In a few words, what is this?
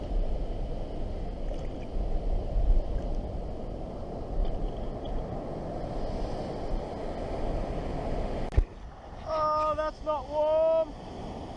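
wind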